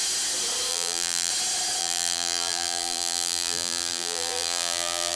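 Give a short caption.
Band saw running steadily, its blade cutting through a thick block of wood.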